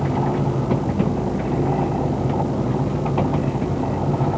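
Fishing boat's engine and trawl winch running steadily while the trawl is hauled in: a constant hum with scattered light clicks and rattles.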